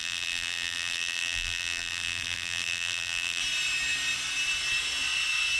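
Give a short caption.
Blade mCX2 ultra-micro coaxial helicopter in flight: its two coreless motors and rotors give a steady high whine whose pitch wavers up and down with the throttle, dipping a few times.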